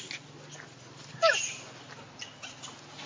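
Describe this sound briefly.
Macaque calls.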